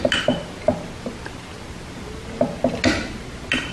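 A handful of sharp clicks and light knocks in two clusters, one near the start and one about two and a half seconds in, some with a brief ring: a switch on the motor's VFD control being flicked. The motor does not start, because no forward/reverse direction has been picked yet.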